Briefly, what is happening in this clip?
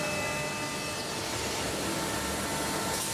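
HOMAG BAZ 32 CNC woodworking machining centre running under load on a wooden panel: steady machining noise with several steady whining tones.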